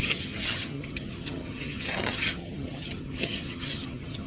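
Paper banknotes being counted out by hand, bills flicked and laid down one after another in irregular papery rustles and snaps, over a low steady background hum.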